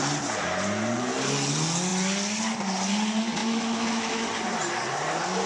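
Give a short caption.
A drift car sliding sideways on asphalt: its engine revs climb, hold and drop again several times as the throttle is worked, over a steady hiss of tyres skidding.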